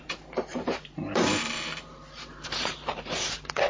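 Plastic tub of grit and sand being picked up and handled on a desk: a loud knock with a short ringing tail about a second in, small clicks, and two sharp clacks near the end.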